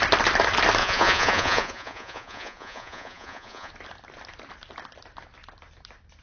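Applause from a small seated audience: loud, dense clapping for about two seconds, then dying away to scattered claps that stop near the end.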